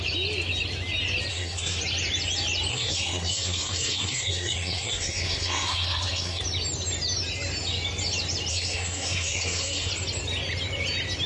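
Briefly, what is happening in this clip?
Dense chorus of many birds chirping and trilling.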